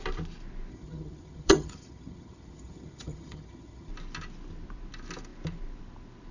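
Scattered light clicks and taps of handling as a praying mantis is poked in its terrarium, with one sharper knock about one and a half seconds in and another near the end.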